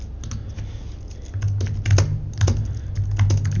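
Typing on a computer keyboard: a string of irregular key clicks as a short phrase is typed, over a low steady hum.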